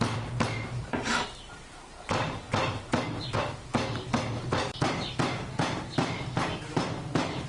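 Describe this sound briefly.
Meat cleaver chopping raw meat on a round wooden cutting board.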